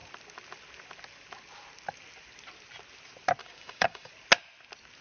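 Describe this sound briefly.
Knife chopping on a wooden stump chopping block.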